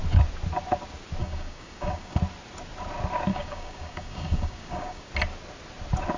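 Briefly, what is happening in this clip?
Hands working old rubber toy wheels and thin metal axle rods off a vintage Tonka cement mixer on a carpeted bench: irregular soft knocks and thumps, with a few sharp small metal clicks.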